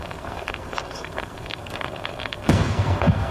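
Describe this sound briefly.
Aerial firework shells bursting.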